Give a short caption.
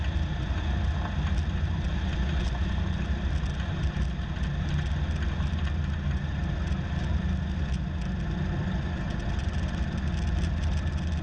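Luscombe 8A's Continental A-65 four-cylinder engine and propeller running at low power as the plane rolls along the ground.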